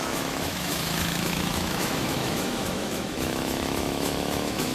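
Early motorcycle engine running hard at speed.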